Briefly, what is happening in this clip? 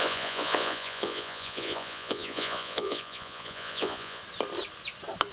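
Mushroom curry sizzling and bubbling in a wok, with a steel ladle stirring and knocking against the pan in a string of short clicks and knocks.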